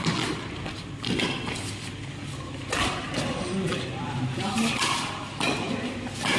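Badminton rackets hitting a shuttlecock back and forth in a rally, a sharp smack every second or two, with faint voices of onlookers in the background.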